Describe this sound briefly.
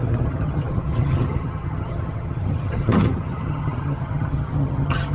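Five quick knocks on the plastic door of a portable toilet.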